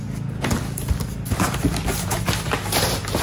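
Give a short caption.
Cardboard shipping box being cut open with a box cutter and its flaps pulled back: scattered scrapes and knocks of the blade and hands on cardboard and packing tape.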